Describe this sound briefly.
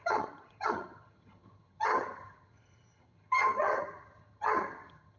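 A Doberman barking.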